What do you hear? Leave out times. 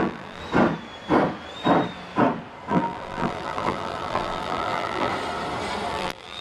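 Steam locomotive working, its exhaust beats coming faster as it gets under way.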